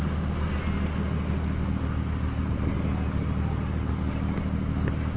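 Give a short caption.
A dive boat's engine running steadily under way, a low even drone with a hiss over it.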